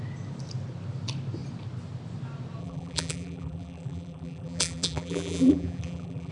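Noodles being eaten with a plastic fork from a plastic bowl: scattered sharp clicks and smacks, loudest in a cluster about four and a half seconds in, then a short slurp, over a steady low hum.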